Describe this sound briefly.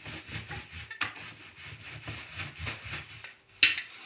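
Shelled walnuts in a plastic bag being crushed under a wooden rolling pin, worked back and forth: crunching and crackling of the nuts, with the plastic crinkling and the pin rubbing. A few sharp knocks stand out.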